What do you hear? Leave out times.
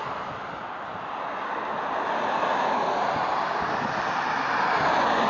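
Road traffic on a highway.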